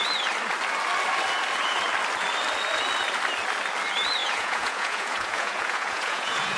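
Studio audience applauding steadily, with a few short high whistled notes rising and falling over the clapping.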